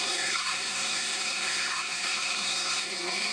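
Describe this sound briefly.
An Einhell bandsaw running steadily as it cuts a glued-up wooden guitar body blank.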